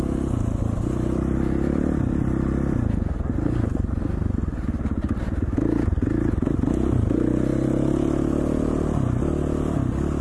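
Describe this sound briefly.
KTM 450 dirt bike's single-cylinder four-stroke engine pulling under load.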